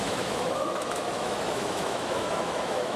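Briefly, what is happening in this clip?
Heavy downpour of large raindrops, a dense steady rush of rain.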